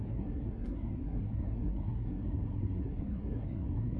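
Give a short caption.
Steady cabin noise of an Airbus A321 on final approach, a low rumble of airflow and engines with a faint steady whine, carrying on unchanged as the airliner comes down over the runway and touches down.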